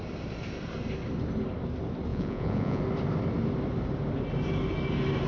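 Cabin noise of a Mercedes-Benz Conecto G articulated bus on the move, its rear OM457LA turbo diesel engine running under load, growing louder about one and a half seconds in as the bus gathers speed. A faint high squeak comes in near the end.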